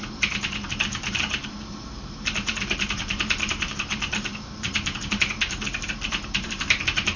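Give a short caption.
Fast typing on a computer keyboard, in runs of rapid key clicks broken by short pauses, over a steady low hum.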